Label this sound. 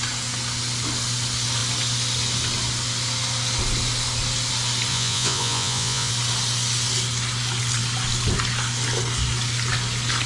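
faucet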